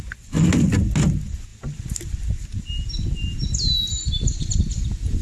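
Two loud knocks about half a second in, over a low wind rumble on the microphone; then a bird calls with several short whistled notes and a falling whistle.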